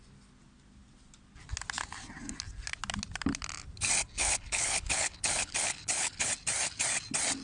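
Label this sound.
spray can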